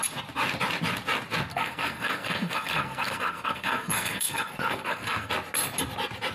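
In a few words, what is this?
dog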